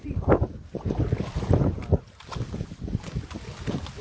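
Wind buffeting the microphone in irregular gusts, with uneven low knocks underneath.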